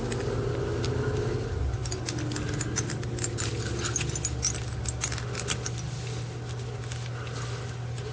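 Small handling noises at a fly-tying vise: a quick run of light, sharp clicks and ticks from about one and a half to five and a half seconds in, over a steady low hum.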